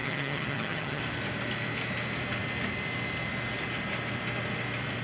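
Model GE B30-7 diesel locomotive running along a layout's track toward the viewer: a steady mechanical hum with a faint high whine and light clicking.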